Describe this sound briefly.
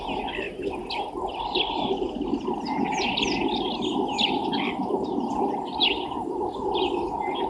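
A chorus of wild birds chirping and calling.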